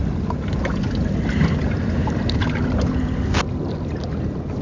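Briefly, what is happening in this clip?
Steady low wind and water noise aboard a small boat on open water.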